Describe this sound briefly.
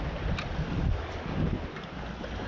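Wind buffeting the microphone, a steady low rumble with hiss, over faint shore noise from small waves.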